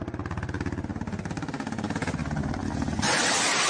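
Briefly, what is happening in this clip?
Ka-52 attack helicopter passing low, its coaxial rotors making a rapid, even blade thumping.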